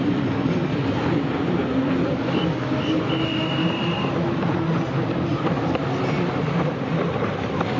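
Racing jet skis (personal watercraft) running at high revs: a continuous engine drone whose pitch wanders as the riders throttle through the course, mixed with the hiss of spray and water.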